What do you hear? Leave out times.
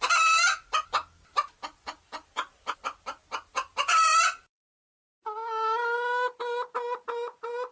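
Domestic chickens clucking in a rapid run of short calls, with two louder squawks.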